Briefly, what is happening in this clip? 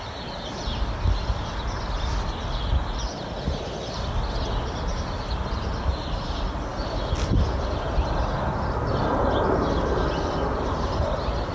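Many small birds chirping faintly in the background, short high calls all through, over a low rumble.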